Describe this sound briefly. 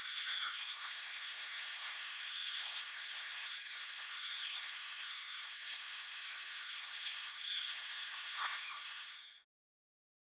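Evening chorus of insects: a steady high-pitched drone.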